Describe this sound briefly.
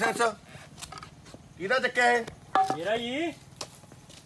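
Short stretches of men's speech with a few sharp clicks or taps in the pauses between them.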